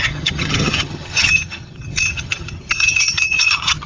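Metal boat anchor and its fittings being handled: a run of sharp metallic clinks and rattles, some ringing briefly, thickest in the second half.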